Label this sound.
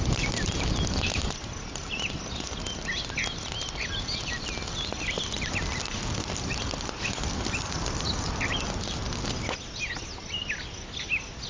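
birds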